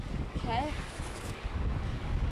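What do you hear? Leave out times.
Wind buffeting the camera's microphone.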